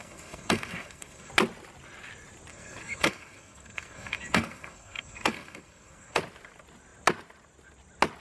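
Zippo 4-in-1 Woodsman hatchet chopping the branches off a fallen tree: nine sharp chops into wood, about one a second.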